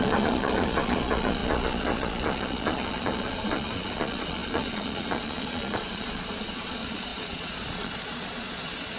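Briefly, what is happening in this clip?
Steam rotary snow blower R12 at work: rapid exhaust beats from its steam engine.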